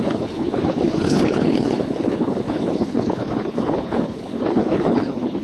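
Wind buffeting the microphone: a steady, uneven rumbling rush with no clear engine tone.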